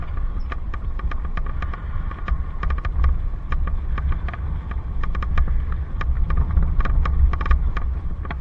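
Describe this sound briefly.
Bicycle riding noise on a helmet camera: a steady low rumble of wind and road under many light, irregular clicks and ticks.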